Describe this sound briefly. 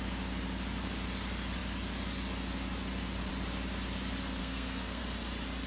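Pressure washer running steadily under load: a constant engine drone beneath the hiss of the General Pump Soap Shooter nozzle jetting a long, high stream of soap solution.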